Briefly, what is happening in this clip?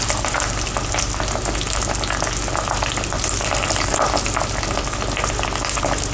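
Hot sugar syrup at the hard crack stage, about 150 °C, sizzling with fine, steady crackles as butter melts in it and cream is spooned in.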